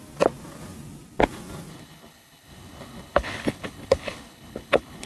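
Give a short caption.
About a dozen short, sharp clicks at irregular intervals, several in quick pairs, over faint room tone.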